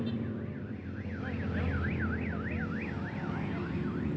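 A motorcycle goes past and its engine fades, then a siren-like warble sweeps rapidly up and down, about three times a second, for some three seconds over the rumble of motorcycle engines. More motorcycles come through near the end.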